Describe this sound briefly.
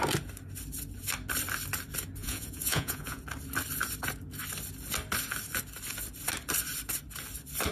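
A deck of tarot cards being shuffled by hand.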